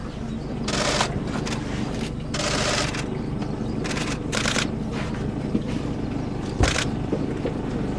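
Camera shutters firing in short rapid bursts, about five times, the longest lasting about half a second, over a low steady rumble.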